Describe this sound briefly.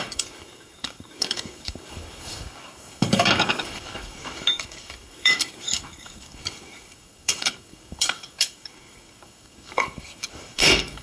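Hammer striking a slot punch into a red-hot flat steel bar on the anvil.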